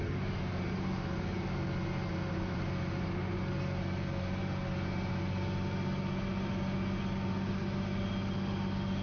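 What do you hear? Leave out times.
Tractor diesel engine running steadily under load while pulling a harrow, heard from inside the cab, with a thin high whine over it.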